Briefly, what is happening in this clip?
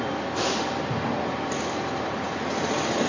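Construction site din of heavy diesel machinery running steadily.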